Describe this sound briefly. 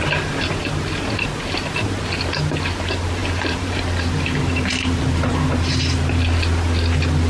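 Close-up mouth sounds of a person eating yakisoba stir-fried noodles: wet chewing clicks and smacks, with a few short slurps as mouthfuls of noodles are drawn in.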